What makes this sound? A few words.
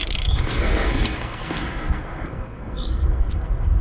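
fish splashing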